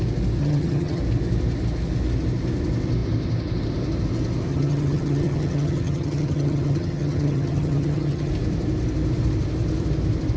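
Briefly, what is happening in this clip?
Steady low rumble of a moving road vehicle, engine and tyre noise heard from inside the cabin.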